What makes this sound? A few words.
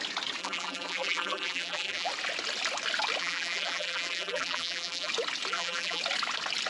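running water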